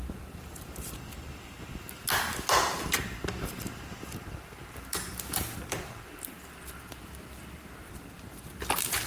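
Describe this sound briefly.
Pink glitter slime being pressed and stretched by hand, giving off irregular sticky clicks and pops as it pulls apart and air pockets in it burst.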